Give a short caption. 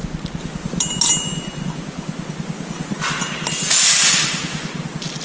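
Steel differential parts (bevel gears and differential case) clinking against each other as they are handled and set down, in scattered sharp metallic clinks.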